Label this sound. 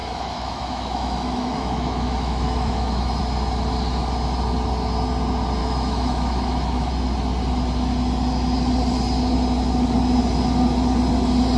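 jet engine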